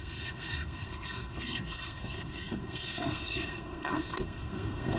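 Rhythmic rasping rub, about three strokes a second, then a single sharp click a little over four seconds in.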